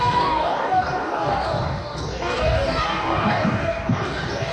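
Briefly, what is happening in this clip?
Basketball bouncing on a hardwood gym floor, with players' and spectators' voices echoing in a large gym.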